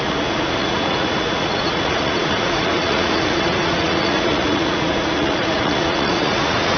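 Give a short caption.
Air rushing past an RC flying wing gliding with its motor off and the pusher propeller windmilling.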